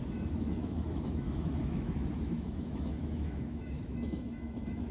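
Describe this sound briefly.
A BNSF autorack freight train's cars rolling past at close range, making a steady, continuous rumble.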